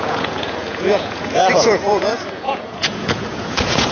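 Cricket-ground ambience of a match broadcast: faint, indistinct voices, then a few sharp knocks near the end, the last one the loudest.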